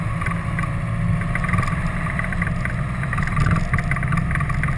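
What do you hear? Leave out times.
Vehicle on the move: a steady, muffled low rumble of engine, tyres and wind as picked up by a vehicle-mounted camera.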